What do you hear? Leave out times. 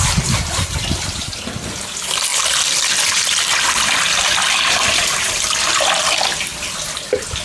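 Water running and splashing, with small clicks and knocks throughout.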